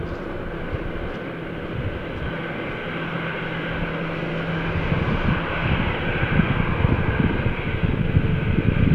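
Airbus A320-216's CFM56 jet engines at taxi power: a steady jet whine over a low rumble, growing louder through the second half as the airliner taxis closer.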